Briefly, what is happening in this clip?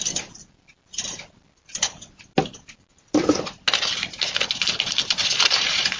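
Computer-part packaging being handled and unboxed: scattered light clicks and taps.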